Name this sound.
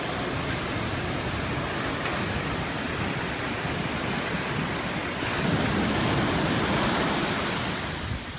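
ocean waves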